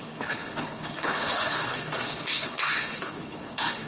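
Unpacking handling noise: paper and packaging rustling, with a handful of short sharp clicks and taps spread through it.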